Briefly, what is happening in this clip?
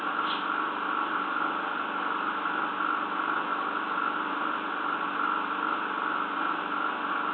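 Steady hum and hiss, unchanging throughout.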